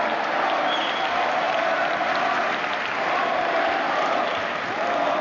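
Audience applauding steadily, a dense continuous clapping with crowd voices faintly mixed in.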